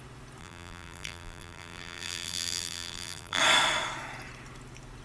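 A man breathing heavily: a soft breath about one and a half seconds in, then a louder, sigh-like breath about three seconds in, over a low steady hum.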